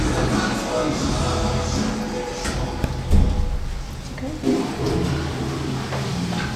Schwäbisch Gmünd, Deutschland - toilet noise
Schwäbisch Gmünd, Germany, 12 May 2014, 02:07